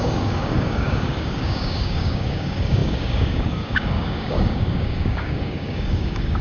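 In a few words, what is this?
aircraft engine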